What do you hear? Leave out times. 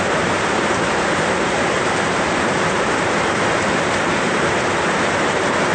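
Rain falling steadily: a continuous, even hiss with no breaks.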